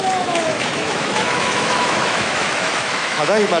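Sumo arena crowd applauding the bout's winner, a steady patter of many hands clapping.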